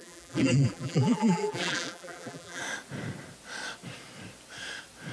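A man's voice over a handheld microphone making wordless sounds: a short breathy vocal exclamation with a briefly held pitch about a second in, then faint breaths and soft whispering.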